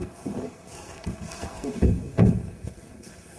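A few soft knocks and bumps from a gloved hand pressing and fitting a car door trim panel by the armrest. The loudest is a thump about two and a half seconds in.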